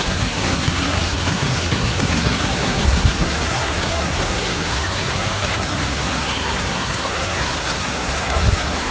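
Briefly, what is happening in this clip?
Steady rushing of flowing river water.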